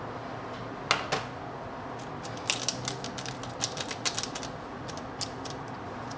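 Dried chili and its parchment-paper tray liner being handled with the fingers, giving sharp, irregular crackles and clicks like typing, thickest in the middle of the stretch, over a steady low hum.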